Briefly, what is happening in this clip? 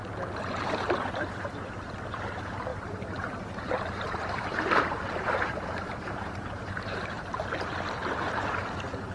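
Steady wash of sea water against breakwater rocks, with a faint low hum underneath and two short clicks.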